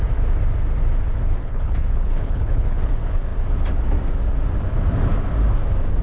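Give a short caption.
Mitsubishi Fuso Rosa minibus under way, heard inside the driver's cab: a loud, steady low rumble of engine and road noise, with a few faint clicks.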